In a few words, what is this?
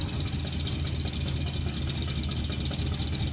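car engine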